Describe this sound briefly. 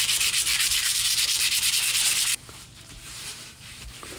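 Sanding a part to prepare it for primer.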